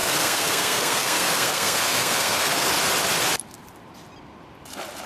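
A loud, steady hiss that cuts off suddenly about three and a half seconds in, leaving only a quiet background.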